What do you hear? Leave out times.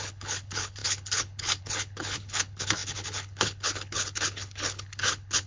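Hand sanding of carved cottonwood bark with a small piece of sandpaper.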